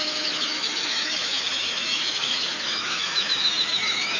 Parque España, San José, Costa Rica - Birds at dusk
A large tree full of birds. Not sure what species. Zoom H2 with highpass filter post processing.